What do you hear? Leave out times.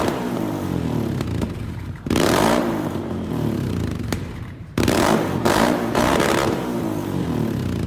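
Can-Am Outlander 800R's V-twin engine, stationary, revved repeatedly.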